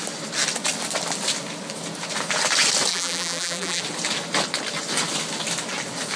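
Ferrets scrabbling among plastic ball-pit balls and plastic tubes: a steady patter of light clicks, taps and rustles, with a louder rustle about two and a half seconds in.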